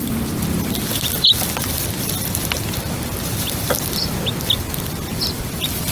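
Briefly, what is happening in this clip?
Several baby chicks peeping: short, high cheeps scattered irregularly throughout.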